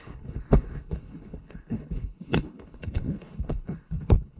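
Handling noise from a phone camera being moved and set in place: irregular knocks, taps and rubbing against the device, a dozen or so, with a low rustle between them.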